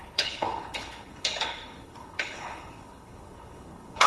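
Several light, sharp clicks and taps from hands working wiring and plastic parts behind a motorcycle fairing, with a louder knock near the end.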